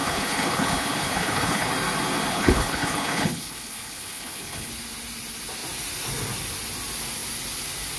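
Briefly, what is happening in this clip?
Steam hissing steadily from a standing GWR 2800-class 2-8-0 steam locomotive.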